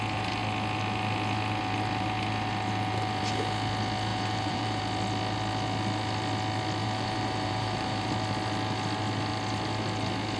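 Keurig coffee maker's water pump running with a steady hum as it draws water from the reservoir into the boiler, the sign that the pump is working again now that the scale blocking it has been flushed out. It cuts off at the very end.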